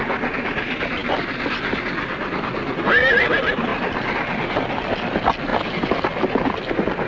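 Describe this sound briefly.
Horses whinnying over the steady rumble and clatter of a passing train.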